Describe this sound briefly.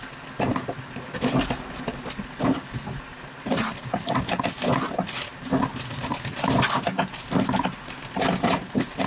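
Metal spoon scraping and knocking against a cooking pan as thick, very sticky glutinous rice (ube biko) is stirred and pressed, in a quick, irregular run of clicks and scrapes.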